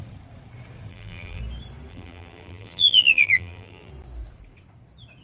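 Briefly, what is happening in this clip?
A blue flycatcher (tledekan) singing.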